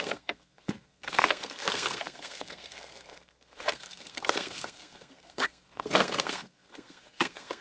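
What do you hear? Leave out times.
Groceries being packed into shopping bags: the bags rustle and crinkle in irregular bursts as items go in, with short pauses between.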